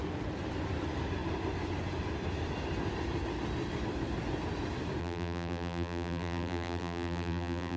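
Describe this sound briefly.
Norfolk Southern freight cars (boxcars and covered hoppers) rolling past: a steady, unbroken noise of steel wheels running on the rails.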